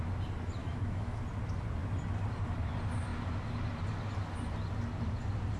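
Steady low rumble of outdoor background noise, unchanging throughout, with no distinct events standing out.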